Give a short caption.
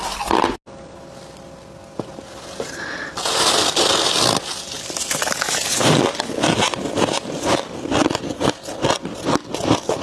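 Freezer frost crunching as it is bitten and chewed: dense, rapid, irregular crunches.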